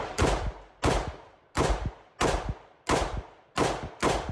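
SIG SPEAR LT rifle in 7.62x39 firing ball rounds: seven sharp shots in steady succession, about two-thirds of a second apart, each trailing off in an echo.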